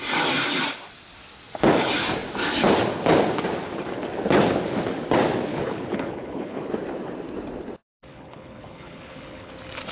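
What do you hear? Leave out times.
Fireworks from a Diamond Fireworks Silver selection box.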